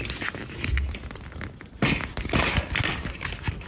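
Handling noise from a plastic office-chair caster turned in the hands: small clicks and rustles, then two sharper knocks about two and two and a half seconds in.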